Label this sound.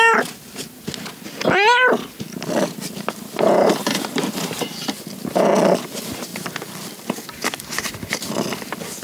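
cat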